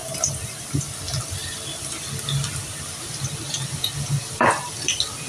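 Sliced onions frying in hot oil in a nonstick kadai: a faint, steady sizzle with scattered small crackles. A sharp click about four and a half seconds in, with a smaller one just after.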